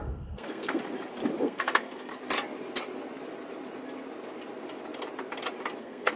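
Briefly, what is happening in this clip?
Black metal side-rail panels of a grill and fire-pit frame clicking and knocking as they are handled and fitted into the corner posts of the base.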